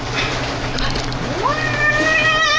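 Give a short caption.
A cat in labour yowling.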